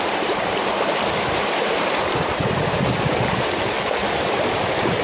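Shallow river riffle rushing steadily, an even wash of moving water close by.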